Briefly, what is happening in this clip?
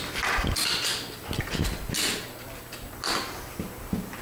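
Poker chips clicking as players handle and shuffle them at the table.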